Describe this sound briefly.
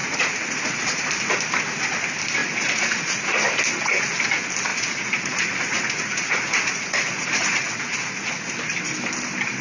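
Hail coming down steadily with rain: a constant hiss with frequent, irregular sharp cracks of hailstones hitting the ground and roofs, sounding like rocks falling on the ground.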